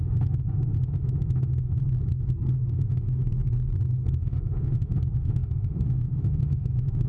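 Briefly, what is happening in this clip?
Steady low rumble of a roller coaster train running along its steel track, heard from a camera on the front of the train, with wind on the microphone.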